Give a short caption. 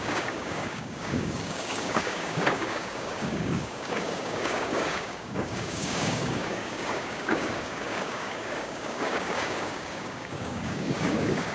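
Water rushing and splashing along a sailboat's hull as it moves through the sea.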